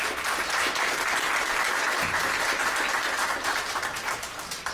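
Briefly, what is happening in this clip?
A small audience clapping, in two rounds.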